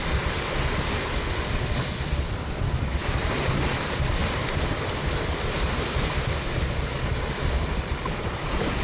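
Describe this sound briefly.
Small waves washing in and out on the beach, with wind buffeting the microphone in a steady low rumble.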